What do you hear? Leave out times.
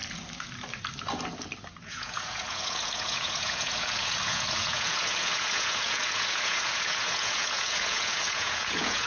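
Food frying in hot oil, sizzling with many sharp crackles and pops.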